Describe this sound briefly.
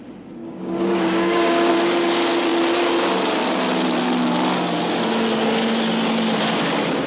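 Army truck driving past with its engine running. The engine swells briefly, drops back.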